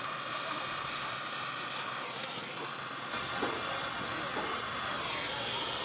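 Brazing torch flame hissing steadily as it heats a copper tube joint onto a steel freezer condenser line, with a faint falling tone near the end.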